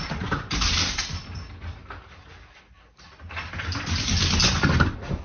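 Pets running on a hardwood floor: rapid paw thumps and claw clicks and scrabbling, in two bursts, the second as a terrier gallops down the hallway.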